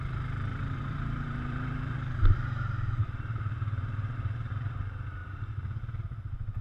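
Honda Rancher 420 ATV's single-cylinder engine running under load while it tows a stuck ATV free of the mud. A single sharp thump comes about two seconds in, and the engine eases off about a second later.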